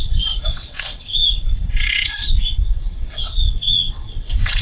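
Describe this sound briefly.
Wild birds chirping and calling with many short, high calls scattered throughout, over low thuds and rumble.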